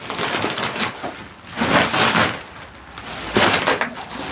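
Packaging being handled: crinkling and rustling, with two louder crackling bursts about two seconds and three and a half seconds in.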